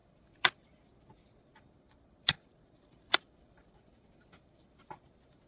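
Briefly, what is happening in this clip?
Kitchen handling noises.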